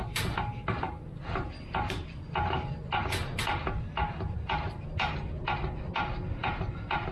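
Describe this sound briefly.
Ford 8.8 ring and pinion gears being turned by hand.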